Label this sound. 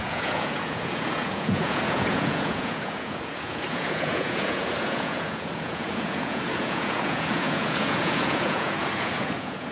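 water on hull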